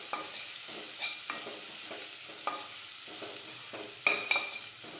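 Chopped radish pods (dingri) sizzling in hot oil in a kadhai while a spatula stirs and scrapes them through the pan. A few sharp knocks of the spatula against the pan ring out: one near the start, one about a second in and one about four seconds in.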